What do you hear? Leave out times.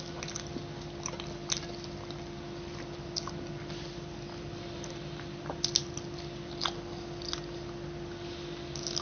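Close-miked chewing of luchi with dal and potato curry, eaten by hand: irregular soft mouth clicks, smacks and crunchy bites.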